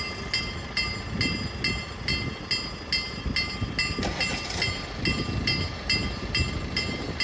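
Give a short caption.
Level-crossing warning signal sounding.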